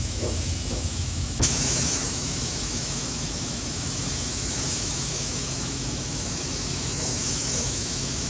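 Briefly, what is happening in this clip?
Automotive gravity-feed paint spray gun hissing steadily as paint is sprayed onto a car.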